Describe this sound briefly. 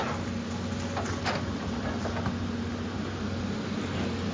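CAT 320D hydraulic excavator's diesel engine running steadily under load while it digs. Its bucket knocks and scrapes against rock and stones a few times.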